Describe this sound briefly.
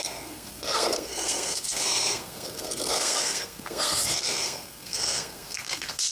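Felt-tip marker drawing on paper: quick scratchy strokes back and forth.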